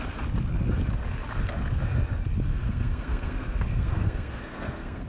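Wind on the microphone and a low, steady rumble from a Santa Cruz Hightower mountain bike rolling fast down a dirt singletrack, with a few light rattling clicks from the bike.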